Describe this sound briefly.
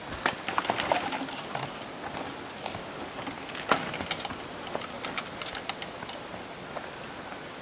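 Mountain bikes on a dirt forest trail: quick clicking and rattling from the bikes with tyres crunching over dirt and leaves.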